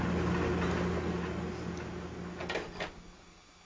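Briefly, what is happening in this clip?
A handful of light, sharp clicks from the plastic parts of a Graco baby walker and its bead toys, over a steady low hum.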